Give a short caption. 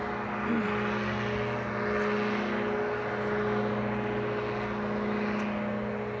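Powered parachute's engine and propeller droning steadily overhead, swelling and fading slightly as the craft flies past.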